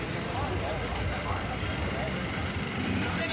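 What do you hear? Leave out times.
Background chatter of people talking, over a steady low rumble.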